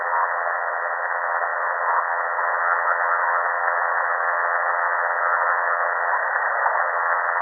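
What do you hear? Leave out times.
Underwater recording of fish sounds: faint short clicks and brief pulsed knocks scattered irregularly over a steady hiss of sea noise, thin and radio-like in tone.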